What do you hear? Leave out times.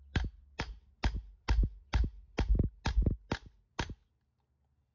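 Hammer blows on a bearing driver, tapping a new inner axle bearing into a Dana 44 TTB differential housing.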